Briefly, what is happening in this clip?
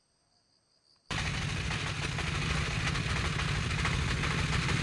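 Single-cylinder diesel engine of a công nông farm tractor-truck running with a steady clatter as it pulls its loaded trailer.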